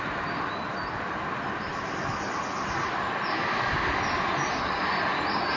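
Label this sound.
funicular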